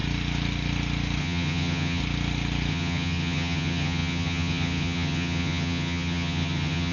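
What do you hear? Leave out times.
Ryobi pressure washer running steadily while its wand sprays water onto a pickup truck to wet it down: an even motor-and-pump hum under the hiss of the spray.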